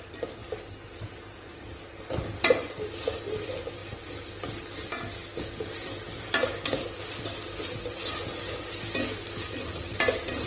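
Sliced onions sizzling in hot oil in an enamel pot, being fried to a light golden colour, while a spatula stirs and scrapes them. The spatula knocks sharply against the pot several times.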